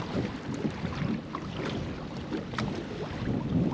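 Wind buffeting the microphone over moving water, with many small clicks and knocks scattered throughout.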